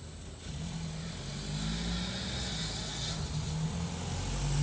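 A low motor or engine hum, steady at first, growing a little louder and rising slightly in pitch near the end.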